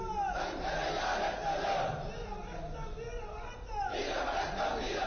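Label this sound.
crowd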